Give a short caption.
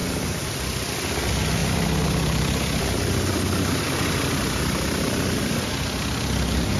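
High-pressure water jets from a wheeled undercarriage cleaner's spray deck hissing against a car's underside and the wet pavement, over a low machine drone from the pressure washer.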